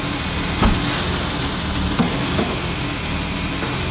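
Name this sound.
car engine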